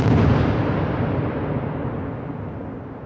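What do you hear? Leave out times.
Aerial fireworks shells bursting one after another.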